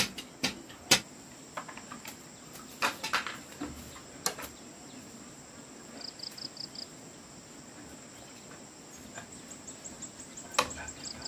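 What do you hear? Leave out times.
A steady high insect drone with short runs of quick chirps, broken by scattered sharp clicks and knocks.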